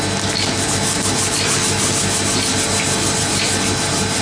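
Fingertips rubbing and crumbling a cube of fresh yeast into flour: a soft, quick, repeated scratchy rubbing.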